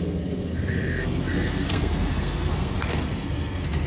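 Motor vehicle engine running nearby, a steady low rumble, with two short high tones about a second in.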